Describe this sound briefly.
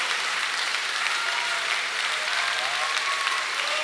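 Audience applauding after a jazz number ends, with a few voices calling out over the clapping.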